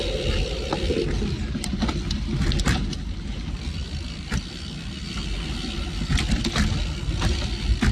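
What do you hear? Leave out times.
Cervelo Aspero gravel bike's 650b wheels on 47c tyres rolling fast over a dirt singletrack, a steady low rumble and rush.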